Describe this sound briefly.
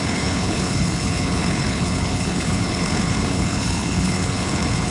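Brush cutter's small engine running steadily as it cuts grass, its pitch wavering slightly as the load changes.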